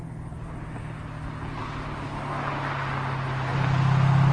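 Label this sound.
car engine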